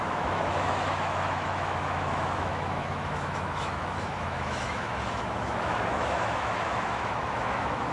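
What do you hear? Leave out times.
Freight train of loaded ballast hopper cars rolling past: a steady rush of steel wheels on rail.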